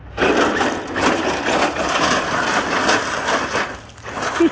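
Gravel crunching and spraying under the tyres of a Losi Ten SCTE RC short-course truck as it launches hard on a loose gravel driveway. It starts suddenly about half a second in as a dense, loud crackle and dies down shortly before the end.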